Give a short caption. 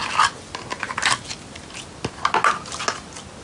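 Pressed glitter eyeshadow being dug out of its small case by fingers.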